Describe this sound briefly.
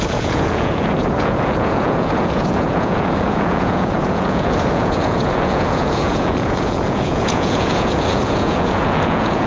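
Wind buffeting the microphone with a steady rumble underneath, as from a camera carried on a fast downhill descent.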